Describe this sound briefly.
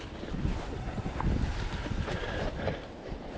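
Specialized Kenevo SL mountain bike rolling down a narrow dirt singletrack: tyres rumbling over the ground and the bike rattling over roots and bumps.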